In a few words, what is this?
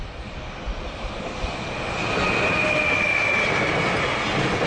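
freight train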